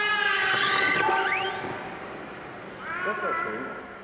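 A person's voice calling out a long held note in a reverberant hall, with a second, shorter call near the end.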